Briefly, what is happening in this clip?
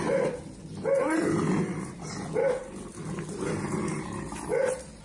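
Kangal shepherd dogs growling low and long in a face-off.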